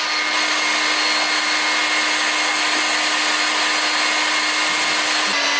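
DeWalt DCBL720P1 20V brushless handheld leaf blower running at full speed: a steady rush of air with a high motor whine.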